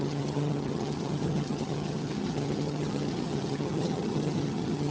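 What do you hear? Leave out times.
Steady low rumble of tyres on a soaked highway and heavy rain hitting an electric Tesla, heard from inside the cabin at highway speed, with the windshield wipers sweeping on automatic.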